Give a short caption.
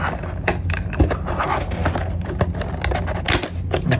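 Clear plastic packaging crackling and clicking as it is pried open and peeled apart by hand. There are sharp, irregular snaps throughout.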